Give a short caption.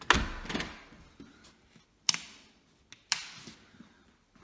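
Three sharp knocks or clicks.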